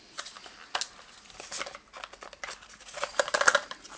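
A small white cardboard box being handled and opened by hand: scattered taps and scrapes of card, with a louder rustle of the card flaps about three and a half seconds in.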